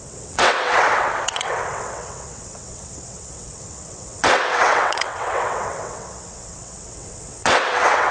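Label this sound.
revolver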